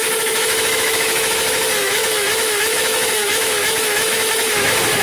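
Sport motorcycle engine held at high revs, giving a loud, steady high-pitched note that wavers slightly in the middle. Near the end a second, lower engine note joins in.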